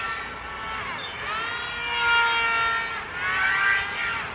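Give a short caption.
Twin small electric motors and propellers of a Sky Hunter 230 radio-control flying wing in flight: a buzzing whine that rises and falls in pitch as the throttle and the steering thrust change.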